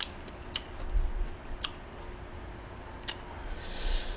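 A few light, separate clicks of wooden chopsticks on a dish as a piece of spicy pork cutlet is picked up, with quiet eating sounds between them. A soft breathy hiss comes near the end.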